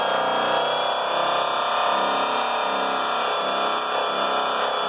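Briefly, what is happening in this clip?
Electric angle grinder running with a pad pressed against an aluminum truck drive wheel, doing the first cut of polishing the rim. A steady high whine with a grinding sound underneath that shifts as the pad is worked over the metal.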